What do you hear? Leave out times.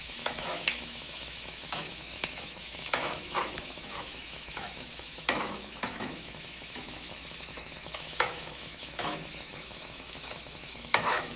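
Pastéis frying in hot oil in a metal frying pan: a steady high sizzle with frequent sharp pops and crackles. A metal spatula now and then scrapes and knocks the pan as the pastries are turned and lifted.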